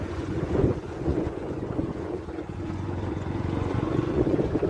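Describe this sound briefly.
Motorcycle riding through a shallow, stony river: the engine running under gusty wind noise on the microphone, with water splashing under the wheels.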